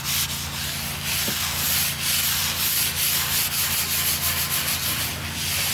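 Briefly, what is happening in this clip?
Paper towel rubbed back and forth over the greasy non-stick ceramic-coated griddle top, wiping off grease.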